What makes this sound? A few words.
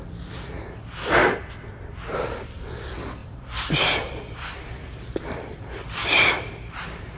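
breathing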